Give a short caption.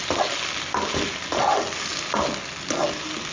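Egg frying with cubes of idli in a pan, a steady sizzle.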